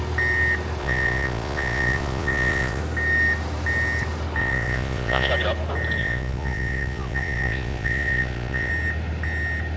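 A vehicle backup alarm beeping steadily, one high tone about 1.7 times a second, over the low steady drone of heavy diesel machinery running.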